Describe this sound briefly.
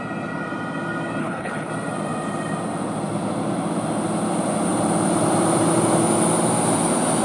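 Fire engines and an ambulance on emergency runs, German two-tone sirens sounding with their engines and road noise.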